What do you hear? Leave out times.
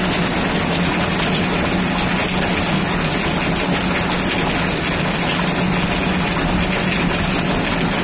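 Steady hard rain falling on a leafy tree, a dense even patter with scattered louder drops.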